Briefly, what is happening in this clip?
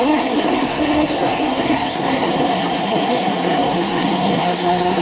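Steady hum of a small motor, its several tones drifting slowly upward in pitch.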